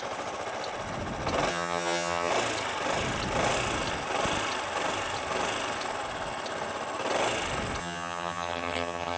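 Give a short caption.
A motorcycle engine running, its sound swelling and easing a few times.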